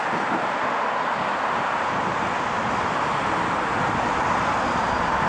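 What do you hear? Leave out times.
Twin-engine jet airliner taking off, its engines at take-off thrust making a loud, steady rushing noise that holds unchanged throughout.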